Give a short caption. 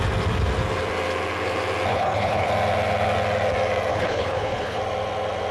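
Small 3.7 V battery-powered electric motors driving the plastic propellers of a homemade toy plane.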